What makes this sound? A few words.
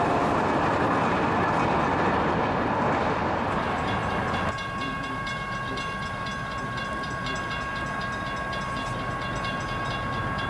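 train horn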